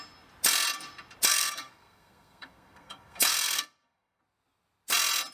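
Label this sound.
air chisel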